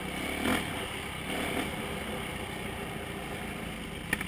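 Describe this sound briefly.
Dirt bike engine running as the bike rides along a dirt trail.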